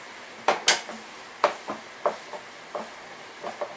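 Scattered light clicks and knocks, about nine in four seconds and loudest about a second in: a hand screwdriver and the plastic housing of a Stihl backpack blower being handled as its cover screws are taken out.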